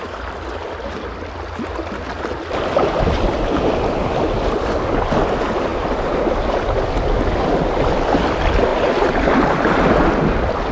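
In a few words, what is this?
waves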